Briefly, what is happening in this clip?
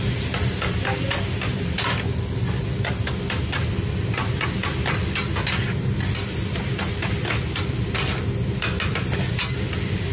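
Chicken sizzling on a flat-top griddle while two metal spatulas chop and scrape it, with many quick clicks and taps of the blades against the steel, over a steady low hum.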